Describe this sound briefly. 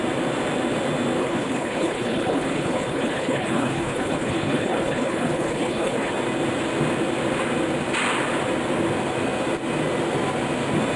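Kern 150-watt metal-cutting laser at work cutting 18-gauge mild steel: a steady machine drone and hiss.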